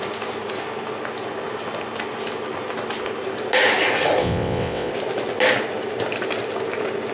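Basmati rice boiling in a large steel pot of water, a steady faint bubbling, while it is parboiled for biryani. A metal slotted spoon knocks sharply against the pot twice, about four and five and a half seconds in, as the rice is stirred.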